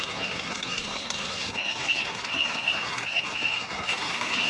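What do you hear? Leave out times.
Heavy machinery noise in short cut-together clips.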